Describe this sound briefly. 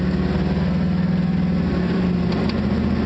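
Jeep engine running steadily under light load, heard from inside the cab while driving slowly off-road.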